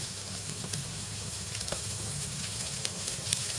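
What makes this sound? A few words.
grilling chicken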